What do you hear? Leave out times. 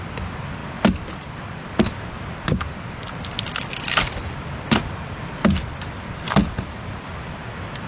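Axe splitting a piece of old cedar into kindling.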